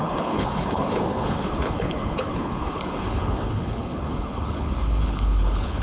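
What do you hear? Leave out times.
Road traffic sound: a motor vehicle running in a street.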